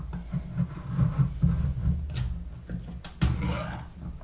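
Gloved hands handling a metal tin of peaches in syrup at the counter: a few sharp clicks and knocks over low rumbling handling noise.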